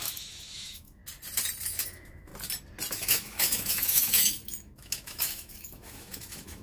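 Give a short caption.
Glass jars and broken glassware clinking and crunching in irregular bursts as a pile of dumpster refuse is rummaged through.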